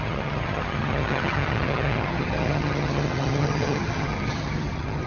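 Scania R450 articulated lorry's six-cylinder diesel engine running as the loaded bulk tipper moves off slowly. The engine note swells around the middle and eases again toward the end.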